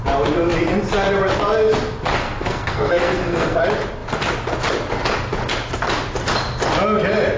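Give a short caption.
Cupped hands patting the body over and over in a qigong self-patting warm-up: a long run of quick, soft slaps, with voices talking quietly at times.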